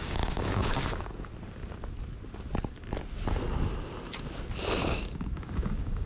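Jacket and sleeves rustling and a few sharp clicks as a light spinning rod is cast and the spinning reel is handled and wound, over a low wind rumble. The loudest rustle comes about half a second in; single clicks follow near the middle.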